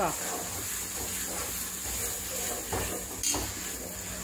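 A steel spoon stirs and scrapes chunks of cooked mutton around a stainless steel pressure cooker, with a single sharp clink of the spoon against the pot about three and a half seconds in.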